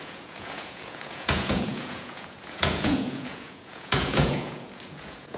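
Boxing gloves smacking into a handheld strike pad: three sharp hits about a second and a half apart, each with a short echo, as punches are drilled on the pad.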